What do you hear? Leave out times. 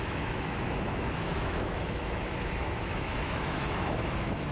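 Steady road-traffic noise: engines and tyres of vehicles passing close by on a busy road.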